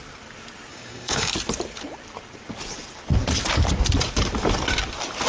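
A single sharp knock about a second in, then a burst of thumps and scuffs on a bass boat's deck from about three seconds in, as an angler stumbles and goes down at the boat's edge.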